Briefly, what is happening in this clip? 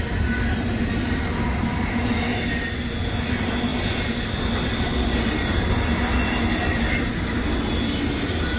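Double-stack intermodal well cars rolling past: a steady rumble of steel wheels on rail.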